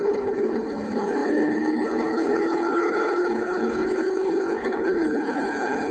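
Rover SD1's 3.5-litre V8 race engine, heard from inside the cabin, pulling hard with its pitch rising through the gear. A quick upshift about four and a half seconds in drops the pitch, then it climbs again.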